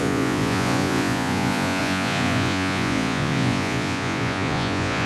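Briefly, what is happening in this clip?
A pack of quarter-midget race cars with small engines buzzing continuously as they lap a small oval, the engine pitch drifting up and down as the cars pass and run through the turns.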